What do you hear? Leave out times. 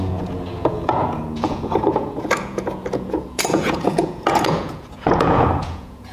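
Table saw coasting down after a cut.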